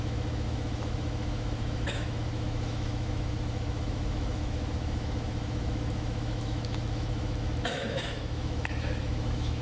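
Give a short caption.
A steady low mechanical hum with several fixed tones above it, continuous and unchanging, with a few brief sharp sounds scattered through.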